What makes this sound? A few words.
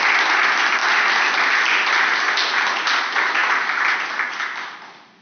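applause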